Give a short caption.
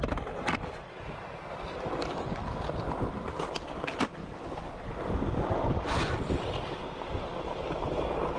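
Skateboard wheels rolling over concrete, a continuous rough rumble, broken by several sharp clacks of the board popping and landing.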